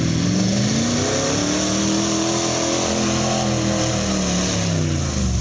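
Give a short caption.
Mud bog truck engine revving hard through the mud pit, its pitch sweeping up and falling back in long arcs, in two runs of revving with a steadier high-rev stretch between.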